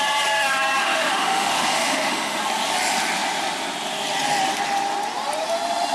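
A motor vehicle's engine running on the street, heard as a steady whine whose pitch rises about five seconds in.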